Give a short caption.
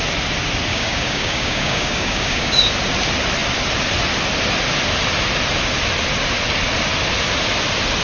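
Steady rushing roar of a river in flood, churning through rapids below a dam with all its gates open.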